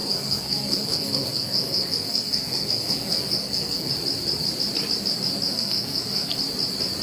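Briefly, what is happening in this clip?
Insects chirring: a steady, high-pitched trill that pulses rapidly and evenly.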